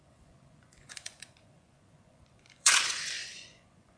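A few faint plastic clicks about a second in, then a sudden loud clatter that dies away over about a second: a plastic toy helicopter crashing into a plastic toy bulldozer on a tile floor.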